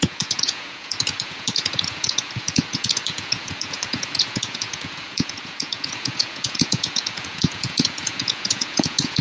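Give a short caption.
Typing on a computer keyboard.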